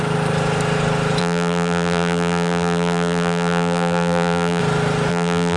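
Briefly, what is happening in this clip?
A small engine runs steadily with a constant pitched hum, under irregular low rumbles.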